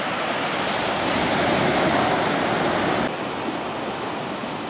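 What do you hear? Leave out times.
Surf washing up a sandy beach.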